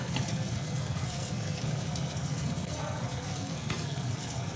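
Chicken curry sizzling and bubbling in a kadhai as it finishes cooking: a steady hiss over a constant low hum, with a sharp click about three and a half seconds in.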